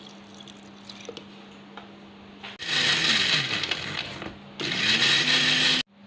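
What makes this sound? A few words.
blender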